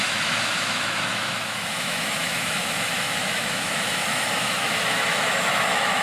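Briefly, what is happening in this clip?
Steady drone of a John Deere S780 tracked combine harvesting corn, with a steady whine on top. A tracked tractor pulling a grain cart runs alongside.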